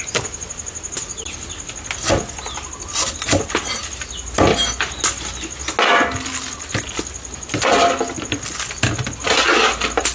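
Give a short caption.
Cleaver chopping eel into pieces on a wooden chopping block.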